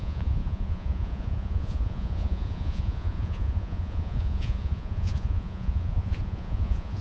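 Steady low rumble of distant road traffic, with a few brief high clicks scattered through.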